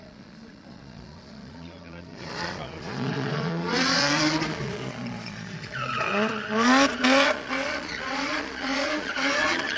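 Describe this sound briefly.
Car engine revved hard and repeatedly during a drift.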